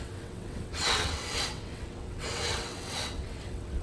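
A woman breathing hard from exertion while doing scissor kicks, with noisy breaths about every second and a half.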